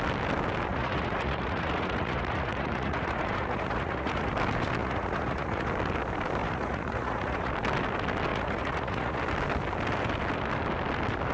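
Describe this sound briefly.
Steady wind rushing on the microphone, a loud, even noise that masks almost everything else, with a few faint knocks standing out.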